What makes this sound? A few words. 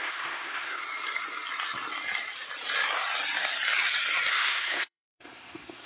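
frying food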